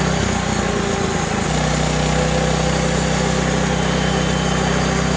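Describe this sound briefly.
Petrol engine of a home-built log bandsaw running steadily under load as the band blade saws through a log of wild service tree, one of Europe's hardest woods.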